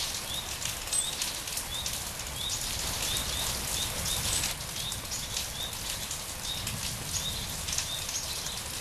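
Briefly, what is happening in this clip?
Steady rain falling, with many distinct drop splats.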